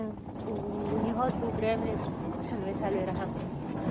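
A woman's voice over a steady, rough noisy rumble that grows a little under a second in.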